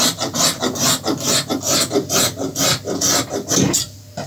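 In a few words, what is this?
scissors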